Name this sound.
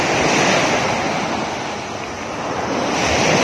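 ocean waves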